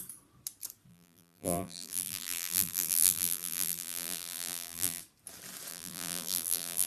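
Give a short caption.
£2 coins clinking and sliding against one another as they are sorted by hand on a towel, a run of many small sharp clicks.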